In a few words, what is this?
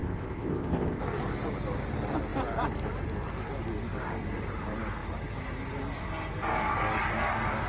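propeller aircraft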